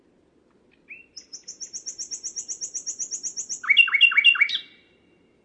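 Common nightingale singing one phrase: a short rising note, then a fast, high trill of about seven notes a second, ending in four louder, lower, falling notes.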